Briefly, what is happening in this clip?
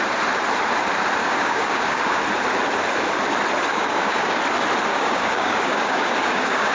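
Rocky mountain stream rushing over stones: a steady rush of running water.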